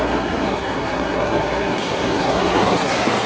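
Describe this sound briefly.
Waves breaking on a beach.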